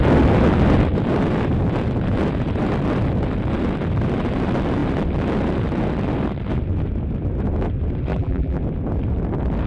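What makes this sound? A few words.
wind noise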